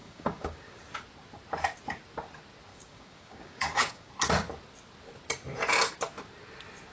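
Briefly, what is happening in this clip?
Handling and assembly noises from a Cerberus Guinard SIR-24-FC fire-alarm sounder's casing and back box: irregular clicks, taps and knocks as the parts and wires are fitted together against a wooden table. The siren itself is not sounding.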